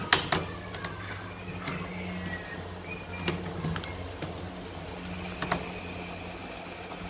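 Sharp plastic clicks and snaps from the Asus X502CA laptop's keyboard top case as it is pried up off its clips: a quick run of clicks about a second in, then a few single clicks. A steady low hum runs underneath.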